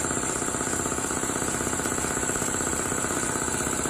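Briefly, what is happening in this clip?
Electric piston air compressor running with a rapid, steady pounding beat.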